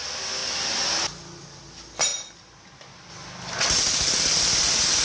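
Small Honda single-cylinder four-stroke stationary engine, converted to CDI ignition and started on partial choke, catches about four seconds in and runs loud and steady. A sharp click comes just before it catches.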